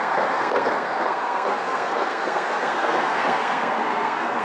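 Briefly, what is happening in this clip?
Twin-turbo RB26 straight-six of a tuned Nissan R34 GT-R accelerating.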